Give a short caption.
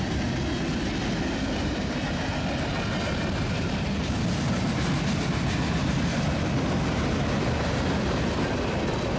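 Union Pacific mixed freight train's cars rolling past steadily, steel wheels running over the rails.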